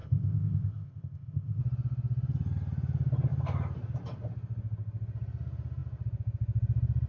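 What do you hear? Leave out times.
Side-by-side UTV engine running as the machine is driven slowly.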